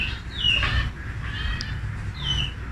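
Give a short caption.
A bird calling.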